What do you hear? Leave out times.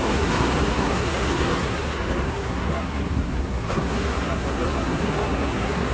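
Small sea waves washing and breaking on shoreline rocks.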